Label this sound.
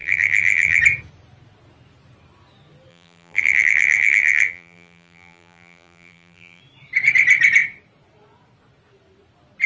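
bulbul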